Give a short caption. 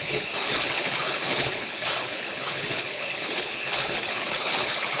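Electric hand mixer running at speed, its beaters whipping milk and Chantilly cream powder in a glass bowl. The steady motor whine swells and dips repeatedly as the beaters move through the thickening cream.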